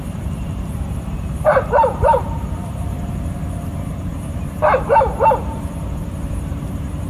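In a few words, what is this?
dog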